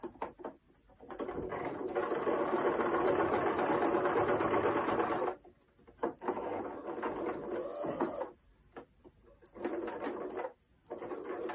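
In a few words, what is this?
sewing machine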